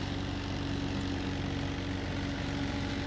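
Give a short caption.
Yanmar FX215 compact diesel tractor running under load while driving a PTO flail mower that shreds dry maize stalks: a steady engine and rotor drone.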